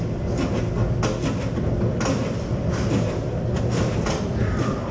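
Kumba's B&M steel roller coaster train rolling slowly into the station: a steady low rumble of the wheels on the track, broken by repeated sharp clunks.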